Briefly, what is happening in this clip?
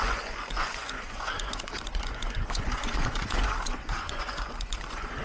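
Mountain bike ridden over rough trail: irregular clicks and rattles from the bike, over a steady low rumble.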